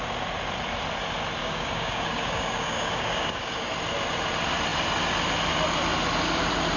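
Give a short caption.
MAN TGS 26.400 truck's diesel engine running steadily at raised revs, driving the hydraulics of its Palfinger PK 50002 loader crane.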